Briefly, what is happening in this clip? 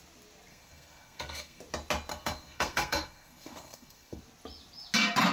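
A cooking utensil clinking and knocking against a ceramic plate and metal pan as fried samosas are taken out of the ghee and set down.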